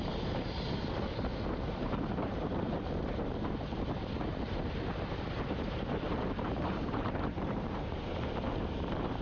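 Steady wind rush buffeting a road bike's handlebar-mounted camera microphone at close to 40 km/h.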